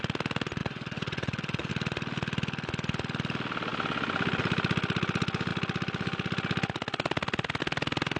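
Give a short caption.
Small single-cylinder Chinese diesel engine running steadily, driving an irrigation water pump, with a fast, even knocking beat and water splashing from the pump outlet.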